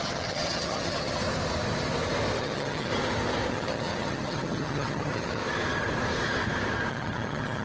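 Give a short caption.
Jet engines of a Boeing 777 landing.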